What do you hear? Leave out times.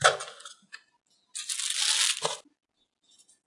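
Plastic cling film crinkling as it is peeled off rested bread dough balls, in two rustling bursts, with a soft thud of dough being set down in between.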